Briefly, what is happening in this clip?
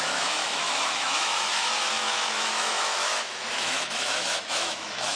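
Max D monster truck's engine revving hard, its pitch rising and falling again and again as the throttle is worked.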